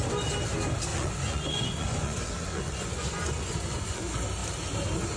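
Handheld butane torch on a spray can burning with a steady, rumbling rush of flame as it is played over cheese-topped clay-cup pizzas.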